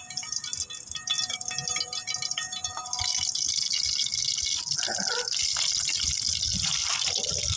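Hot oil in a frying pan crackling faintly, then sizzling louder from about three seconds in as semolina is tipped into it and starts to fry.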